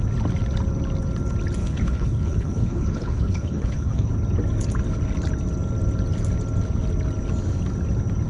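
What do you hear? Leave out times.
Steady low rumble of a fishing boat's surroundings on the water.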